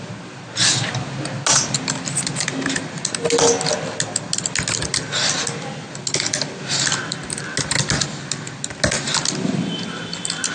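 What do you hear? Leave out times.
Typing on a computer keyboard: quick, irregular key clicks in bursts with short pauses.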